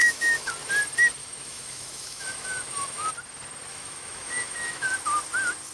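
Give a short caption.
A tune whistled in phrases of short notes that mostly step downward, with brief pauses between phrases.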